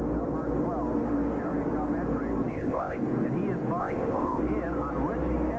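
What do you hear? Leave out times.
Engines of NASCAR modified race cars running at speed around the oval, pitch rising and falling as cars pass, on a dull, muffled old recording, with indistinct voices mixed in.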